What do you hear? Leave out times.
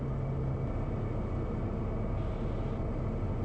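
Steady in-flight cabin drone of a Piper Meridian's PT6A turboprop engine and propeller, heard as an even rushing noise.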